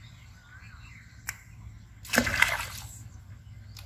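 A short splash of pond water about halfway through, as the fishing rod is jerked up on a bite and the line and hook are pulled up through the surface. A single sharp click comes a moment before it.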